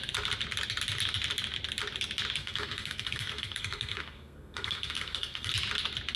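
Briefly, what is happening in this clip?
Continuous fast typing on a Synovia mechanical keyboard with Hyperglide Cherry MX Black linear switches lubed with Tribosys 3204, a stainless steel plate and GMK Space Cadet keycaps: a dense stream of key clacks.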